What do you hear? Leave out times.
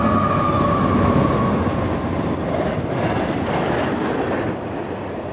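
Freight locomotive's multi-chime air horn sounding for a grade crossing.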